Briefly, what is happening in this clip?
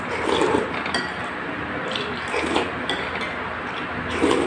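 Metal spoon clinking and scraping against a white bowl of noodle soup.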